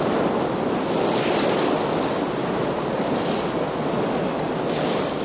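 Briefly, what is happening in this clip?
Steady rush of wind and sea around a wooden brig sailing under full sail in a moderate breeze.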